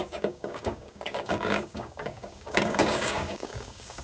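Dishwasher power cord, braided water line and drain hose being pulled through holes in a wooden cabinet wall: irregular rubbing and scraping with light knocks.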